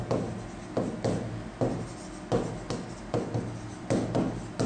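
Pen writing on an interactive display screen: a run of short, sharp ticks and scratchy strokes, irregularly spaced at about two a second.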